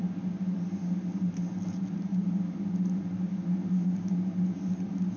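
A steady low hum, with a few faint ticks.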